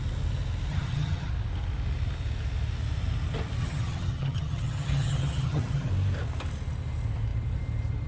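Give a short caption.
Jeep Wrangler Rubicon engine running at low speed as the 4x4 crawls over an off-road obstacle course: a steady low rumble.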